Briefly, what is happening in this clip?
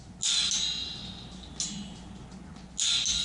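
Exposed steel springs of an old scissor-arm microphone boom stand twanging and buzzing as the arm is flexed.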